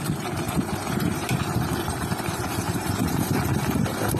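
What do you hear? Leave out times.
Beef aom with spring onions stirred in an electric pot with a plastic spatula.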